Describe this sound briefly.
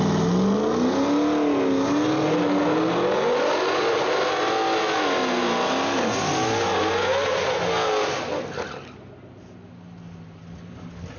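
Modified Ford Mustang drag cars revving hard on the strip. First one car's engine climbs in pitch again and again. After an abrupt change, another engine's revs rise and fall unevenly.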